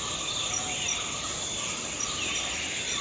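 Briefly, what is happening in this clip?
Forest ambience: many birds calling in short, falling chirps and whistles over a steady, high-pitched insect drone.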